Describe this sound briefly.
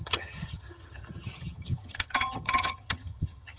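Metal clinks, knocks and scrapes as a Mercedes Sprinter's front brake caliper is levered with a screwdriver and worked off the brake disc, with a few clinks that ring briefly.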